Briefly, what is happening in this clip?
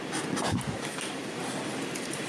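2B graphite pencil hatching on drawing paper in short scratchy strokes, with a few sharp taps.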